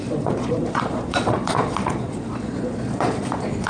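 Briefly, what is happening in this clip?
Spoon clinking and scraping against a glass mixing bowl as a minced-meat, onion and spice mixture is stirred together. The sound is a string of short, irregular taps and scrapes.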